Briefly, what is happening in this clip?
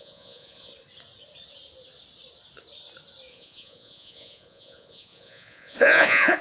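A dense chorus of many birds chirping and chattering together in the trees.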